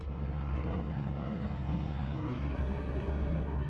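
Steady city traffic noise: a continuous low rumble under an even hiss.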